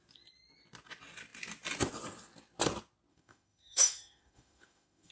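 Packing tape on a cardboard box being slit and torn open along the lid seam: scratchy scraping and tearing, a couple of sharp knocks on the cardboard about two and three seconds in, and a short, sharp rip about four seconds in.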